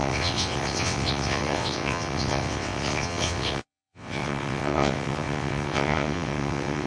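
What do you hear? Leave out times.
Gram-flour pakoras deep-frying in hot oil in an aluminium karahi: a steady sizzle, with a few light clinks of a slotted spoon and tongs against the pan.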